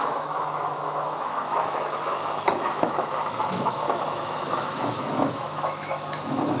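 Solis Barista Perfetta Plus espresso machine cooling its boiler down after being switched from steam mode back to coffee mode: a steady hum with hissing as steam vents off. A few light clinks of glassware are heard about two seconds in and again near the end.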